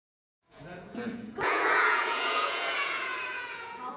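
A large group of young children calling out together in unison, starting after a brief silence and loud from about one and a half seconds in.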